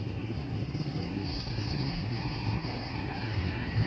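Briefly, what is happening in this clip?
Steady low rumble of a GWR Class 802 bi-mode train, with a faint high whine above it.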